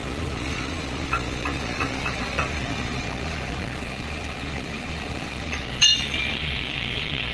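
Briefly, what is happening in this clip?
Metal hand tools clinking against the steel frame of a truck-tyre bead spreader.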